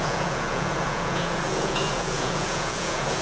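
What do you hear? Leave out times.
Steady roar of a commercial wok station, its gas burners and extractor fan running with a constant hum.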